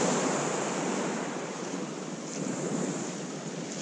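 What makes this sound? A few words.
ocean waves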